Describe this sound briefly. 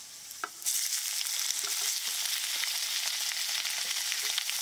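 Meat frying in hot oil in a steel wok, sizzling.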